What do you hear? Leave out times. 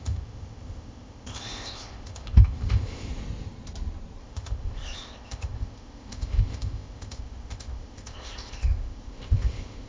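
Scattered clicks of a computer mouse and keyboard at a desk, mixed with soft low thumps.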